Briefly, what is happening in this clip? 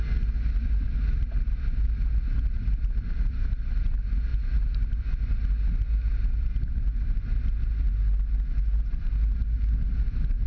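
Jeep Patriot driving on a rough dirt road: a loud, steady low rumble of engine and tyres, with wind buffeting the microphone.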